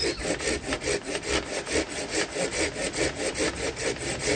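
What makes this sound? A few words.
hand saw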